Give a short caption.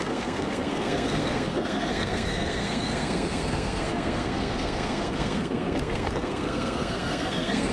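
Traxxas 1/10 E-Revo RC truck's electric motor and drivetrain whining, the pitch rising and falling again and again with the throttle, over a constant rush of tyre and gravel noise heard from a camera mounted on the truck.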